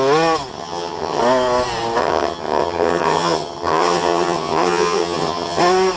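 2007 KTM 65 SX's small two-stroke engine under hard riding, revving up and falling back about once a second as the throttle is worked.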